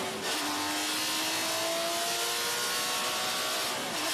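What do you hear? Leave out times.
Porsche 996 GT3 Cup's flat-six racing engine pulling through the gears, its pitch climbing and dropping back at each upshift several times.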